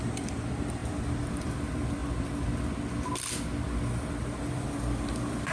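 Nikon D3300 DSLR's shutter and mirror firing once, a short mechanical clack about three and a half seconds in, just after a brief beep, as a photo is taken.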